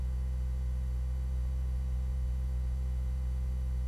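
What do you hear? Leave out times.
A steady low hum with a faint higher steady tone above it, unchanging in pitch and level.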